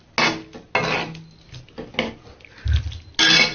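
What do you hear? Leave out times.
A steel ladle stirring a thick vegetable kurma, clinking and scraping against the sides of a metal kadai. There are several sharp, ringing clinks.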